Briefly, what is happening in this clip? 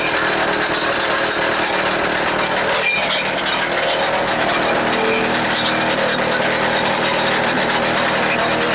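YN30A petrol rock drill running continuously, its two-stroke engine driving the hammering drill steel into rock.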